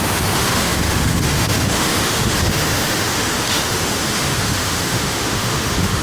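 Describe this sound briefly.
Steady rush of water pouring through a dam's gates, with wind gusting on the microphone in irregular low rumbles.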